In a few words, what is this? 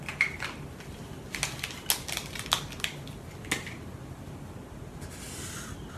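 marker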